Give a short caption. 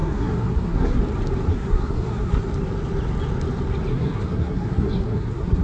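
Riding a road bicycle: wind rumbling on the microphone over a steady tyre hum on concrete pavement.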